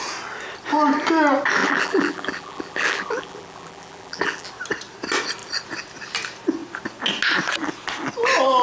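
A person laughing and making wordless vocal sounds, once about half a second in and again near the end, with scattered sharp clicks in between.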